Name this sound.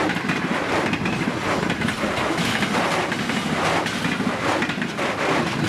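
freight train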